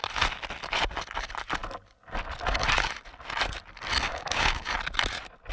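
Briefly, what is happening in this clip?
Handling noise on an underwater GoPro Hero 4's waterproof housing: loud muffled scraping, knocking and water rush as the camera is moved against the creek bank.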